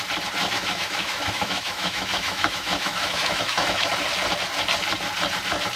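Oil sizzling and crackling steadily in a Jiffy Pop foil popcorn pan as it is shaken back and forth on a hot stovetop burner, the pan rubbing on the burner. The kernels are still heating and have not begun to pop.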